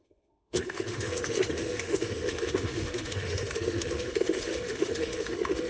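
KitchenAid stand mixer switched on about half a second in, its motor running steadily and loudly as the beater mixes cream cheese, heavy cream and powdered sweetener in the bowl.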